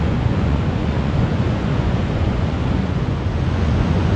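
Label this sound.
waterfall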